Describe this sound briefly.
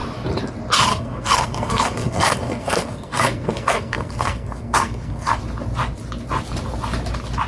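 Crunchy onion-ring snack being bitten and chewed close to the microphone.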